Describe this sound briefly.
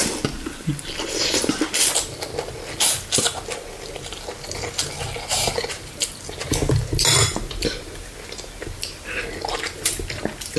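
Metal spoon and fork clinking and scraping against a ceramic soup bowl during eating.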